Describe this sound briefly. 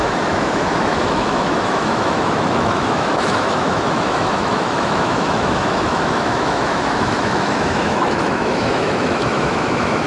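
River water rushing steadily, with a few faint brief clicks.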